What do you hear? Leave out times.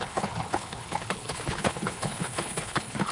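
Missouri Fox Trotter gelding's hooves striking a gravel and dirt track under saddle.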